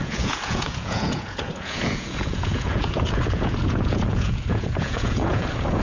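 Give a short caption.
Wind buffeting the action camera's microphone as a mountain bike rolls down a dirt trail, with its tyres running over dirt and dry leaves and the bike knocking and rattling over bumps.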